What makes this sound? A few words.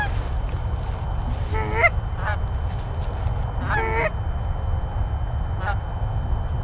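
goose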